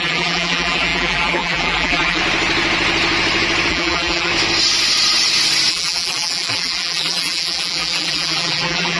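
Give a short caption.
Homemade circular table saw, belt-driven by a single-cylinder stationary diesel engine, ripping the edges off hardwood planks.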